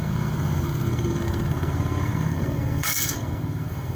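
A steady low rumble, like a motor running nearby, fills the background. About three seconds in, galvanized steel electrical boxes clink once against each other with a brief metallic clatter.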